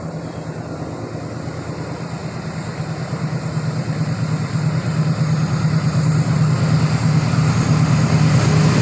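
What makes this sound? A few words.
train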